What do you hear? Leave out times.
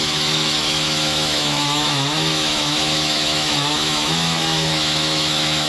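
Two-stroke chainsaw running at high speed while cutting through a tree trunk.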